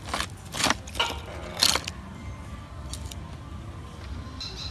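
Raw oyster half-shells clacking and scraping against each other and the ice on the tray as one is picked up: four or five short, crunchy scrapes in the first two seconds, then a couple of faint ticks.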